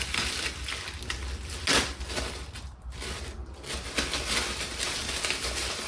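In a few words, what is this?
plastic wrapping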